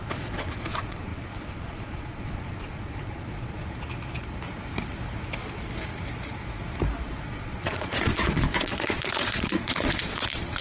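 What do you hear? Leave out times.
Trading-card pack wrappers being torn open and crinkled by hand.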